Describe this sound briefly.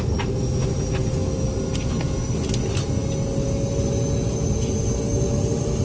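Boeing 717-200's rear-mounted Rolls-Royce BR715 turbofan heard from the cabin beside it: a steady rumble under a whine that climbs slowly and evenly in pitch as the engine spools up. Scattered faint clicks sound over it.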